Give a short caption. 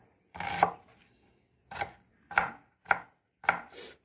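Broad kitchen knife chopping red onion on a wooden cutting board.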